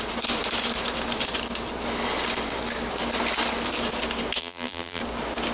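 Origami paper being handled close up as a flap is opened and squash-folded: irregular crisp crackles, taps and rustles of the folded paper.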